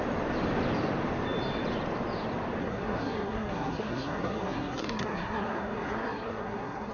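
Passenger train rolling away into a tunnel, its rumble slowly fading. About three-quarters of the way through, a steady high ringing of several pitches sets in.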